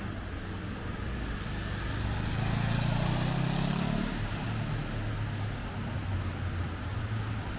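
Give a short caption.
A motor vehicle passes close by.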